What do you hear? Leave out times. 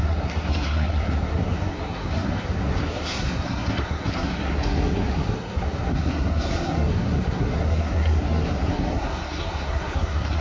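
Diesel engine of a State Railway of Thailand HAS-class shunting locomotive running as the locomotive moves slowly along the track.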